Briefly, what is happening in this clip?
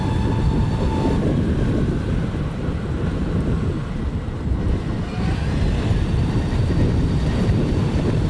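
Wind buffeting the microphone and steady road rumble while riding along a street, with a higher whine that rises and falls a few times with speed.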